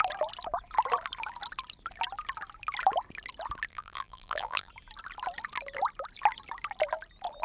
Le Pont-de-Montvert, France - Tarn spring
The Lozere Mounts. This is the Tarn spring. Water is just born to earth.